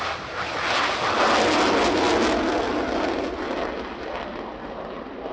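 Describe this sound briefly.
Panavia Tornado's twin RB199 turbofans in afterburner on a takeoff run.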